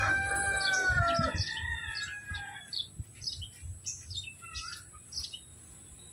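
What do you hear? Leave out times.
A rooster crowing faintly.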